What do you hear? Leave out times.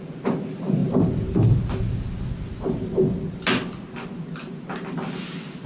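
Scattered knocks, clatters and rustles of handling in a small wooden ice shack as a lake trout is unhooked on the plywood floor.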